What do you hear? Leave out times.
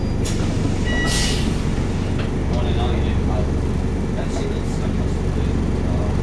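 Volvo B5TL double-decker bus's four-cylinder diesel engine heard from inside the passenger saloon, running steadily as the bus travels.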